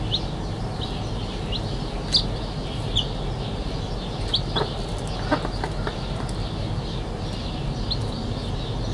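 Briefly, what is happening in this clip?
Newly hatched chicks peeping: a continual run of short, high cheeps, with a few lower clucks from the broody hen sitting over them.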